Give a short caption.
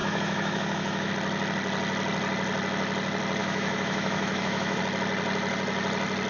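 Twin-turbocharged C8 Corvette V8 idling fast just after start-up.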